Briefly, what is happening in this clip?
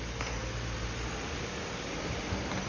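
Kobelco hydraulic excavator's diesel engine running as the machine swings.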